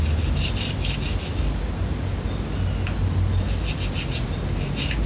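Rapid high chirping from an animal, in short trains of about half a dozen quick notes, over a steady low hum. A single light click about two and a half seconds in.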